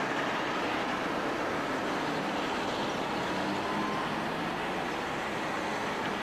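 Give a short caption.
City street traffic: cars running and passing on the road, a steady hum that slowly grows quieter.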